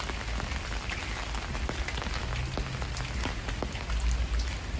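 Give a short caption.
Steady rain falling, with many irregular sharp drop impacts ticking through it over a low rumble.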